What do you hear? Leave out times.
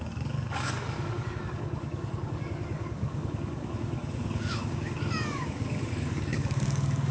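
Motorcycle engine running steadily under way, with wind noise over it.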